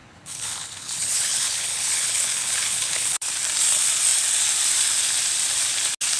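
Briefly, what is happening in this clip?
Bacon sizzling in a hot frying pan on a small gas-canister camp stove. The sizzle starts as the first strip touches the pan and builds to a loud, steady hiss as more strips go in.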